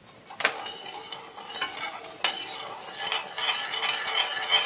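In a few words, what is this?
spoon stirring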